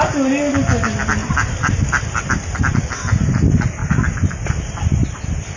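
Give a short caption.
A large flock of domestic ducks quacking, many short overlapping calls.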